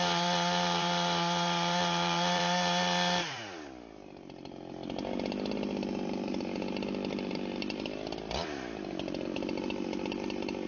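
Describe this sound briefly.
Clone Husqvarna 395 two-stroke chainsaw cutting a log at full throttle.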